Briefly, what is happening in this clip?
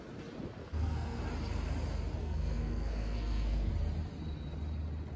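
Light wind noise.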